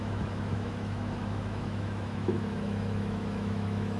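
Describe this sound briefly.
Vacuum therapy machine's suction pump humming steadily.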